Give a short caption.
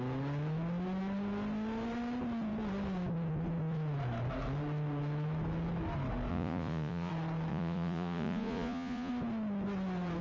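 A gymkhana car's engine heard from inside the cabin, revving hard and constantly, its pitch climbing and dropping over and over with quick dips and blips between the longer climbs.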